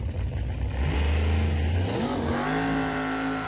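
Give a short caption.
Drag-radial race car engine sound: two loud surges of an engine accelerating.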